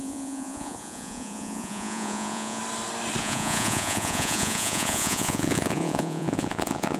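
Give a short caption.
Hillclimb race cars accelerating hard, engines climbing in pitch and dropping back at each gearshift. Three separate runs follow one another, each breaking off abruptly.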